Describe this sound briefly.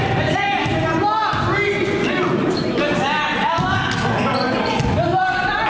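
Voices of players and spectators calling out, echoing in a gymnasium, with a basketball bouncing on the court floor.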